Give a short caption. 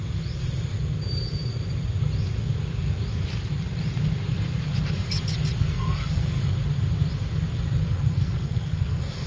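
Forest ambience.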